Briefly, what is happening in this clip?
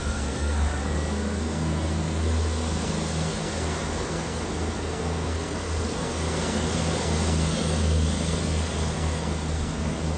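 South Western Railway Class 159 diesel multiple unit pulling out of the station.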